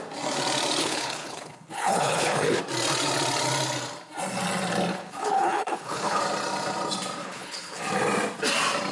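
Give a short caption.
Tiger roaring and growling in a string of long, deep calls, one after another with short breaks between them.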